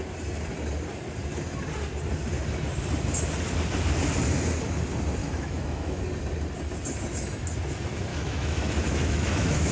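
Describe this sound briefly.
Covered grain hopper cars of a freight train rolling past close by: a continuous rumble of steel wheels on rail with a clickety-clack from the wheelsets, swelling and easing slightly as the cars go by.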